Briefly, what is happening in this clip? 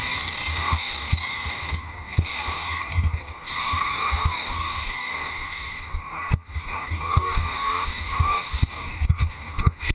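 Small youth dirt bike engine revving up and down as it is ridden hard along a rough trail, with heavy low buffeting and frequent knocks as the bike bounces over bumps.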